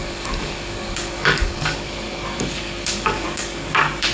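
Scattered light clicks and ticks from a small pan of tempering being stirred with a steel spoon: mustard seeds, dried red chillies and curry leaves in hot coconut oil. The clicks come at irregular intervals, several in the second half.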